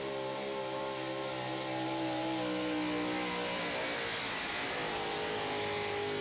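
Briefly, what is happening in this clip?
Pulling truck's engine running flat out as it drags a weight-transfer sled down a dirt track, a steady high-revving drone.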